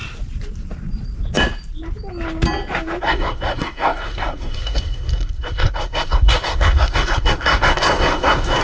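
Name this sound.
sledgehammer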